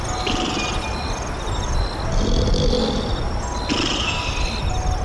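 Soft, low, breathing-like sound, purring or snoring in character, that swells about every three seconds. Faint, high, pulsing tones sit over it, above a steady background hiss.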